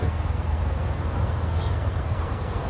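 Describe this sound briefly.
Wind buffeting the microphone: a steady low rumble and hiss, with a few faint, short chirps scattered through it.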